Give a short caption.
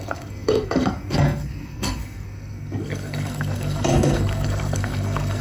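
A metal spoon stirring curry in a stainless steel pot, with scattered sharp clinks of the spoon and lid against the pot.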